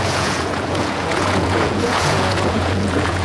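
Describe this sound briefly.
Water rushing and splashing along the bow of a small wooden clinker-built sailboat, a François Vivier Ilur, as it sails through light chop.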